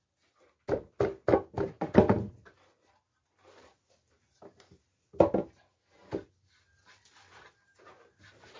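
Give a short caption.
Wooden knocks and clatter as timber boards and offcuts are moved and set down.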